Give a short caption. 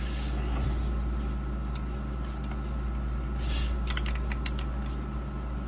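Hard plastic parts of an action figure and its clear display stand being handled: scattered small clicks and taps with brief scraping rubs as the stand's plastic arm is fitted into the motorcycle.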